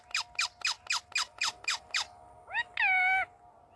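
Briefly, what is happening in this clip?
Indian ringneck parrot calling.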